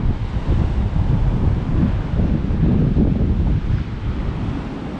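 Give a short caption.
Wind buffeting the microphone in gusts, over the steady wash of ocean surf breaking on the shore.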